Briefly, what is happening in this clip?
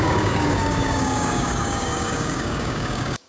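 Large Fendt tractor's diesel engine running as the tractor drives and turns, with a whine that slowly falls in pitch.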